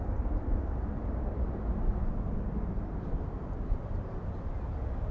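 Boeing 737-800's twin CFM56-7B turbofan engines at climb thrust as the airliner climbs away after takeoff: a steady, deep rumble with no breaks.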